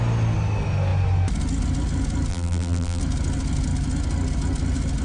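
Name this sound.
car engine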